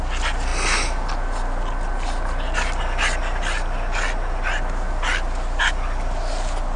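French bulldog puppy panting in short, irregular breaths, over a steady low hum.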